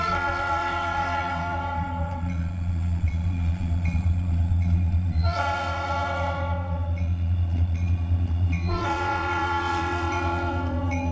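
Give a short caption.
Diesel freight locomotive sounding its multi-chime air horn in the grade-crossing pattern: two long blasts, a short one and a long one, over the steady low rumble of the diesel engines as the train draws close.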